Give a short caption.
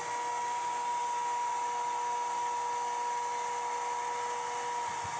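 Conair hand-held hair dryer running steadily with a constant whine, blowing on the lace front wig's edges to dry lace glue.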